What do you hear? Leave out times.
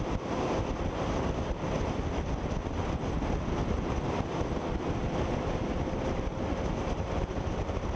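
Kawasaki ZZR motorcycle cruising at a steady speed, its engine note holding nearly even and wandering only slightly up and down, under heavy wind and road noise on the bike-mounted camera.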